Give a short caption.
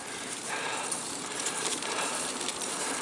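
Wind on the microphone and the rolling and rattling of a bicycle being ridden over asphalt and gravel.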